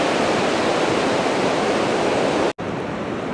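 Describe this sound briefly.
Surf breaking on a beach, a steady rushing noise.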